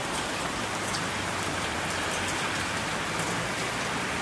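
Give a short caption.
Steady rain falling, with scattered ticks of single drops.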